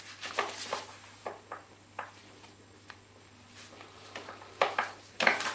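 Scattered light clicks and taps of a hand tool working on green-and-yellow earth cable while the insulation is stripped from its end, the two loudest about four and a half and five and a half seconds in.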